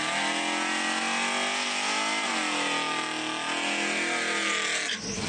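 Pontiac Firebird's engine held at high revs through a burnout, its rear drag slicks spinning on wet pavement; the pitch wavers and dips briefly, then the high note cuts off suddenly about five seconds in, giving way to a lower rumble.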